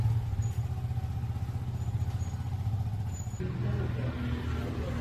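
Yamaha R15M's 155 cc single-cylinder engine running, a steady low rumble whose note shifts about three seconds in.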